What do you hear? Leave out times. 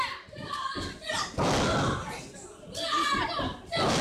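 Several heavy thuds of wrestlers' bodies hitting the ring mat, amid high-pitched shouting from fans in the crowd.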